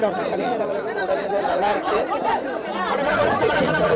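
Several people talking over one another: overlapping chatter of voices in a room.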